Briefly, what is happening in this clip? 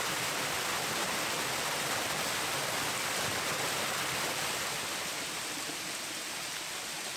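Steady rush of water from a small waterfall spilling out of a stone aqueduct wall.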